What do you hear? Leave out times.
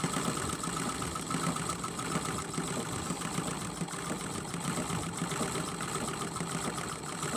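Sewing machine running steadily as it stitches through a quilt in free-motion quilting.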